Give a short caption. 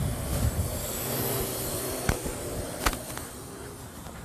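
Parrot AR.Drone 2.0 quadcopter's four rotors whirring as it flies low.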